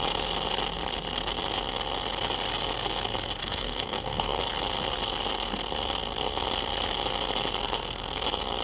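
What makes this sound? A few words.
welding arc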